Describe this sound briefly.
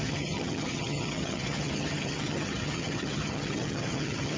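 A boat engine running steadily and loudly, mixed with rushing water.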